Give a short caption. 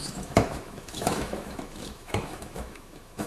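Fingers picking and scratching at the flaps of a cardboard box to pry it open.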